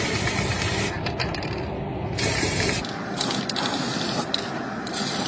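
Aerosol spray can of grey primer hissing in a series of short bursts with brief pauses between them.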